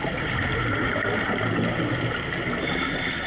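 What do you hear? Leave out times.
Scuba diver breathing through a regulator underwater.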